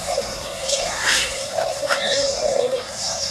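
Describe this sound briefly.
Several doves cooing over one another without a break, a low wavering coo.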